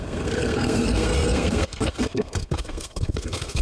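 Scissor blade slitting the packing tape along a cardboard box's seam, a continuous scraping rasp for about two seconds. It is followed by a run of sharp clicks and knocks as the cardboard flaps are pulled open.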